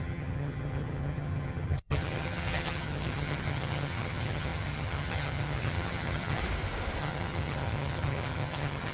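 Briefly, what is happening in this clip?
Steady low rumble of a moving vehicle. For a long middle stretch it gives way to rougher, louder wind-like noise, cut in between brief dropouts.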